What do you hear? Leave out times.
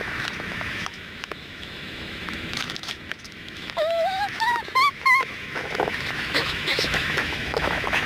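A dog tugging and tearing at a fabric mat at close range: rustling, scuffing and irregular knocks and bumps.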